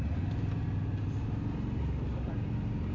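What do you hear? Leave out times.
ATV engine running steadily while the quad is ridden.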